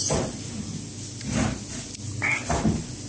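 A person chewing and eating fried hairy tofu close to the microphone: irregular short mouth noises spaced a second or so apart.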